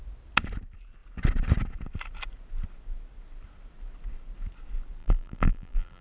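Single shotgun blast from a Benelli about half a second in, followed by rustling, knocks and a few heavy thumps of the shooter scrambling up and moving off through the grass.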